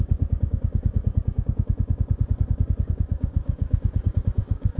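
Motorcycle engine running at low speed with a rapid, even pulsing beat, the bike being ridden over a rutted dirt track.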